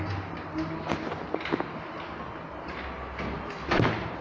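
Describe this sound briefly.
Caterwil GTS3 tracked stair-climbing wheelchair descending stairs and manoeuvring on the landing: a faint steady electric drive hum with irregular knocks and clicks.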